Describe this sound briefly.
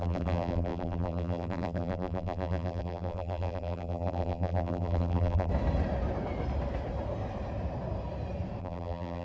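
Freight train cars (tank cars, hoppers and boxcars) rolling past close by: steel wheels rumbling and clacking over the rail joints, with a steady tone running through it. The loudness swells and eases several times as cars go by.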